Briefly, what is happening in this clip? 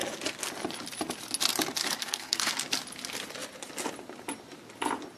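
Fingers turning the spring-loaded mounting thumb nuts of a CPU water block down tight.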